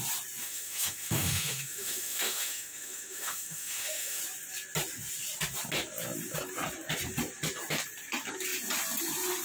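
Heavy woven-plastic sacks being dragged, lifted and set down in a pickup truck's bed: scattered thumps and rustling, with the loudest thumps about a second in and again past the middle.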